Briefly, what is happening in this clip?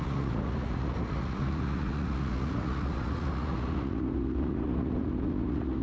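AKT NKD 125 motorcycle's single-cylinder engine running while riding, over steady wind and road noise.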